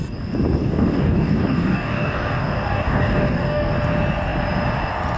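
Embraer ERJ-175 jet engines running, a steady loud rush of jet noise with an even, high whine held throughout; the level dips briefly just after the start.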